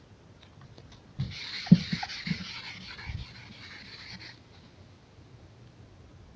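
A cloth wiping marker writing off a slick-surfaced homemade whiteboard: a scrubbing hiss that starts about one and a half seconds in and lasts about three seconds, with a few knocks near its start, the sharpest about two seconds in.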